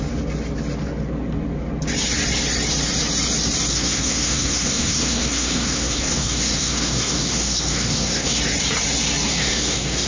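Aerosol cooking spray hissing onto a baking pan in one long, steady spray that starts about one and a half seconds in.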